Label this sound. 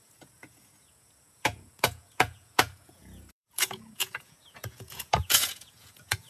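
chopping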